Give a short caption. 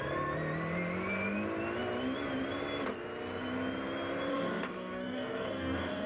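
BMW rally car's engine heard from inside the cabin, accelerating hard out of a slow corner through the gears.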